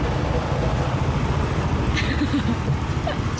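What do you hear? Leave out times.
Roadside market background noise.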